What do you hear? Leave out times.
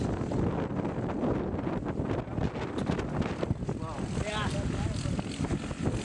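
Small engines of racing go-karts running at speed on the track, rising and falling in pitch as karts pass close by, with distant karts droning on around the circuit.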